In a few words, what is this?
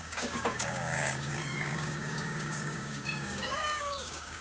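cat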